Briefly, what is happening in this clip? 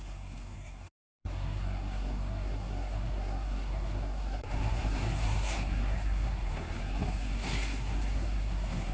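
Kubota MU4501's four-cylinder diesel engine running steadily under load while pulling a round baler through straw, with a few sharp knocks.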